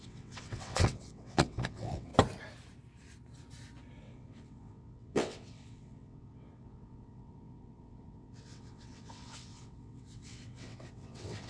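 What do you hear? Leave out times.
Handling noise.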